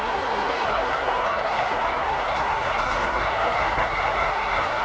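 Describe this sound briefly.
Freight train behind an electric locomotive rolling past, its wheels on the rails.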